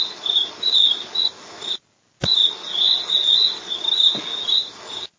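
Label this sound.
insect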